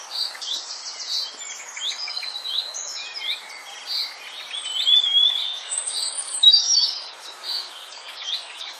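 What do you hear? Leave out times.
A dense chorus of songbirds chirping and trilling, many calls overlapping without a break, over a faint even hiss.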